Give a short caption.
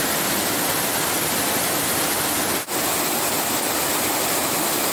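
Cascading waterfall pouring over rocks close by: a steady, even noise of falling water.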